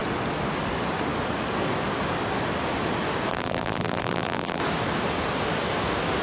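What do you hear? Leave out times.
Steady rushing roar of a fast mountain river tumbling over rocks below.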